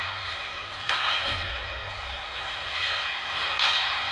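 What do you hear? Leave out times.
Ice hockey game sounds: a few sharp stick-and-puck impacts over a faint arena background.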